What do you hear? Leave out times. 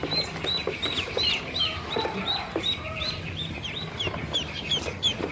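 Ducklings peeping continuously, a chorus of short, high, downward-sliding peeps, with scattered soft taps of bills pecking feed off a plastic tray.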